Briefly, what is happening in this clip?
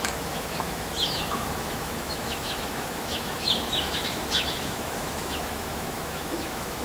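House sparrows chirping at a seed feeder.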